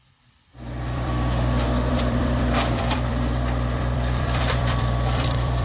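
Kubota compact tractor's diesel engine running steadily under load while its Kodiak rotary cutter mows through tall weeds, with scattered sharp cracks as the blades strike stalks and sticks. The sound cuts in abruptly about half a second in.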